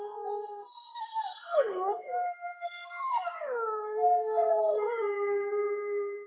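Several wolves howling together: long, overlapping howls held on steady notes, some sliding down in pitch.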